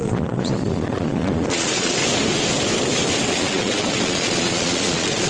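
Road and engine noise inside a moving Hyundai i10 on a highway. About one and a half seconds in, it switches suddenly to a loud, even rush of wind and tyre noise that carries on steadily.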